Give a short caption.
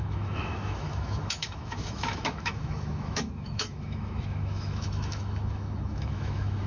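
Steel combination wrench clinking against bolt heads and a steel clamp plate as bolts are snugged down to draw cylinder liners into a diesel tractor block: a string of scattered sharp metallic clinks.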